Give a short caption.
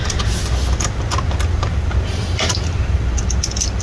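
A few faint, scattered clicks from a small Phillips PH0 screwdriver as the screws holding the laptop's cooling fan are tightened.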